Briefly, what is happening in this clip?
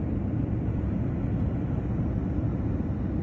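Steady, loud cabin noise of a jet airliner in cruise flight: an even, deep rumble of engines and airflow heard from inside the cabin.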